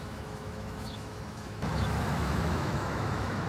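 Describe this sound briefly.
Outdoor ambience: a steady low hum under background noise.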